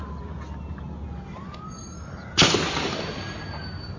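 A single loud gunshot about two and a half seconds in, with an echoing tail, over a siren wailing faintly in the background.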